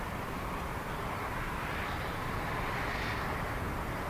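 Jet airliner engines heard from outside, a steady rushing noise that shifts slightly in pitch.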